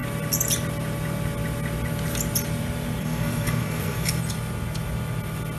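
EVR Teleplayer running in playback, almost whisper quiet: a faint steady hum with a few light ticks.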